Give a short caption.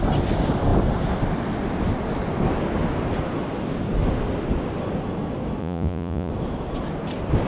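Strong wind buffeting the microphone: a steady, low rumbling noise.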